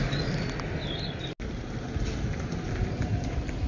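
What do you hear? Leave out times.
Vintage double-deck trolleybus approaching and passing close by.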